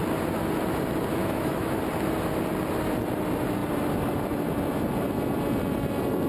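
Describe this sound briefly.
Electric motor and propeller of an FPV model aircraft, heard from its onboard camera.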